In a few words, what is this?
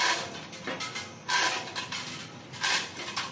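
chain hoist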